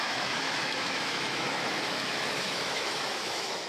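Jeep Wrangler Unlimited working hard up a rutted dirt climb: a steady engine hum under a loud rushing noise, which eases off near the end.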